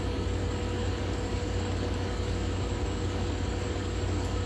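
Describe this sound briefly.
C11 steam locomotive and brake van moving slowly at walking pace: a steady hiss and low hum with a faint steady whine and no chuffing rhythm.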